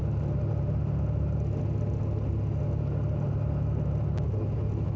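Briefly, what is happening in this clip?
City bus engine running and its road noise heard from inside the bus while it drives: a loud, steady low drone.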